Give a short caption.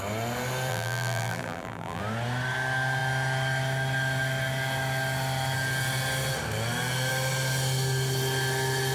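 Gasoline chainsaw cutting through the base of a tree trunk for the felling cut.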